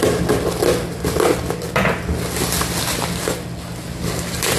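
Plastic bubble wrap being cut open and pulled off a wooden bowl: crinkling plastic with quick sharp crackles, busiest in the first couple of seconds and again near the end.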